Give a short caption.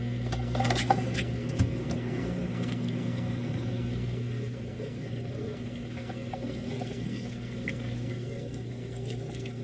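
A HAVA R01 countertop dishwasher draining.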